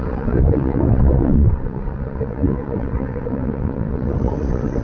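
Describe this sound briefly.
Steady engine and road noise of a car driving, heard from inside the car.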